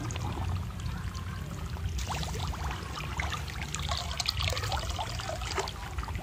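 Shallow muddy pond water trickling and splashing in small irregular dabs, stirred by hands and legs groping for fish in the mud.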